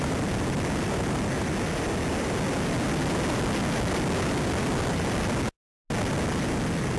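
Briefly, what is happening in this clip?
Loud, steady rush of airflow buffeting a camera's microphone mounted on a Doppelraab glider in flight.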